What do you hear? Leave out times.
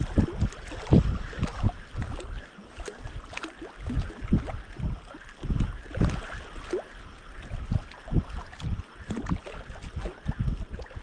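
Wind buffeting the microphone in irregular low puffs and gusts.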